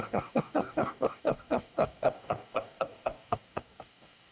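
A man laughing into a close headset microphone: a long run of rhythmic 'ha-ha' pulses, about four a second, trailing off and stopping about four seconds in.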